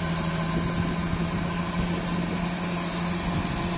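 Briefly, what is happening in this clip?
Mitsubishi Fuso truck's diesel engine pulling hard up a steep climb under load, a steady heavy drone that holds its pitch.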